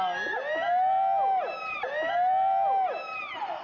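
A group of people teasingly going "ooooh" together in drawn-out calls that rise and fall, twice, reacting to a kiss.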